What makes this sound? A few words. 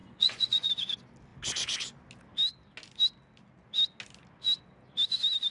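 whistling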